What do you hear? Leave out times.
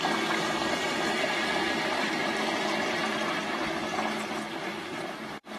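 Chickpea stock (yakhni) poured into a cooking pot of fried masala and chickpeas.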